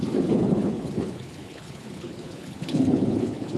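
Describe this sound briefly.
Thunderstorm: steady rain falling, with thunder.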